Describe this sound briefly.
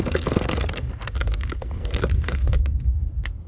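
Rustling, crackling and crunching of a person settling down onto dry grass and ground, over a low rumble of wind on the microphone.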